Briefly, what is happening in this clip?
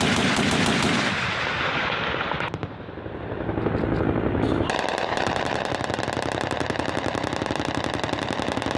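Rapid automatic gunfire in bursts on a firing range.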